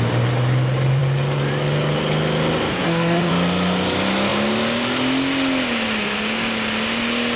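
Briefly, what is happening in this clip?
Pro stock pulling tractor's turbocharged diesel engine under full load on a pull.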